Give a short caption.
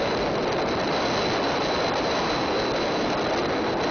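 Wind rushing over the microphone of a handlebar-mounted camera on a bicycle coasting fast down a steep grade.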